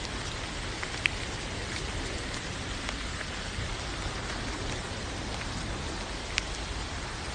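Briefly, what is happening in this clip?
Steady rainfall.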